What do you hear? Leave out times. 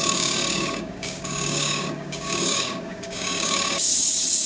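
Woodworking power tool working wood, in short clips cut together with brief breaks between them.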